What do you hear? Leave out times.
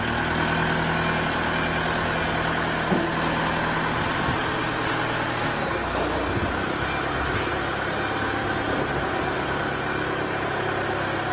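Diesel engine of a 3-ton Detec forklift running steadily while it is used to pull a railway coach.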